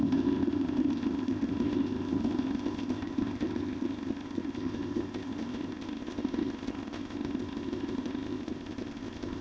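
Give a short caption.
Off-road motorcycle engine running.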